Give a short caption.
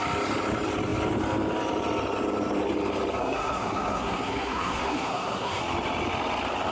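Brush cutter's small petrol engine running at high speed while cutting grass, its pitch wavering up and down as the blade meets the grass.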